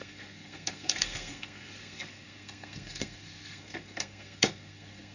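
Several soft clicks and taps at irregular intervals, the loudest about four and a half seconds in, over a faint steady hum.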